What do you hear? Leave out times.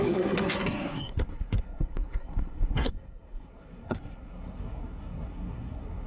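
Chevy 3500HD pickup engine running and revving, rising and falling in pitch, as its Boss DXT V-plow blade pushes snow.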